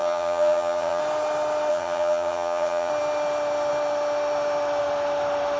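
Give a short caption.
A Spanish-language football commentator's long goal cry, one steady unbroken 'gooool' held on a single pitch, over the noise of a stadium crowd.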